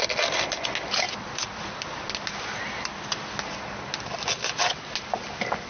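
Knife slicing pieces off a yellow bell pepper held in the hand, a run of crisp, irregular clicks and snaps as the blade cuts through the pepper.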